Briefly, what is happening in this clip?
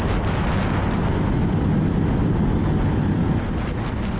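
Motorcycle on the move.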